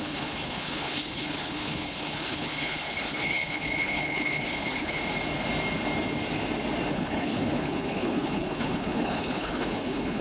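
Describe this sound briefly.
A train running on rails, a steady noise of wheels on track.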